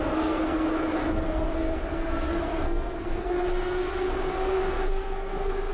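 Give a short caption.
Metro train running through a tunnel, heard inside the passenger car.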